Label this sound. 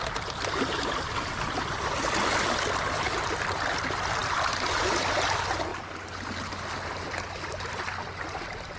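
water wash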